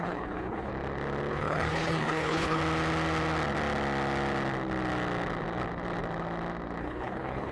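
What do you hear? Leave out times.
BMW F800R motorcycle's parallel-twin engine running under way, its revs rising and falling again and again through the bends.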